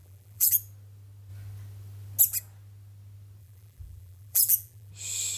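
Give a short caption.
Degu squeaking.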